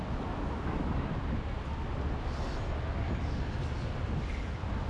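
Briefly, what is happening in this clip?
Steady outdoor city background noise: a continuous low rumble with a hiss above it and no single clear event.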